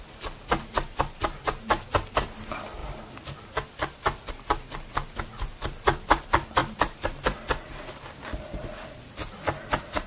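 A felting needle stabbing repeatedly through wool into a felting pad: faint, quick pokes at about four or five a second.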